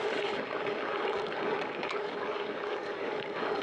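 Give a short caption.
Gravel bike tyres rolling fast down a dirt road: a steady rumble and crunch, with wind on the handlebar microphone.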